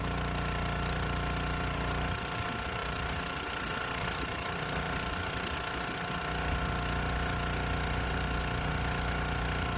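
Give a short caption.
Small gasoline engine of a Countyline 25-ton hydraulic log splitter running steadily with a high whine above it. Its low end wavers several times as the splitter is worked on wood rounds.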